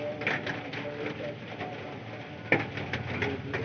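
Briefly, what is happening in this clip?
A dove cooing softly in the background, a few short coos repeating, with a few light clicks mixed in.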